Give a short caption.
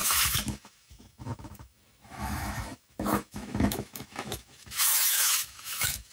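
Craft knife cutting through thin white paper on a cutting mat, trimming the excess paper at the corners of a covered album board, with paper handling between the cuts.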